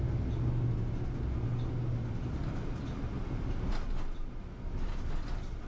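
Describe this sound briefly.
Interior of a 2021 Nova Bus LFS hybrid city bus in motion: a steady low rumble of the drivetrain and road noise.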